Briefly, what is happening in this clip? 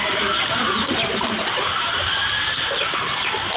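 Chickens clucking, with a few sharp crunches from chewing banana chips.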